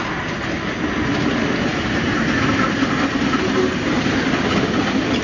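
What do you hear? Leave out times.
1938 Stock tube train running on the rails, its motors whining in several tones that slowly rise in pitch.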